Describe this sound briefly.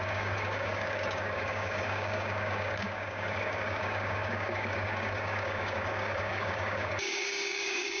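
Small metal lathe running while a drill fed from the tailstock chuck bores down the centre of a cast inlet manifold.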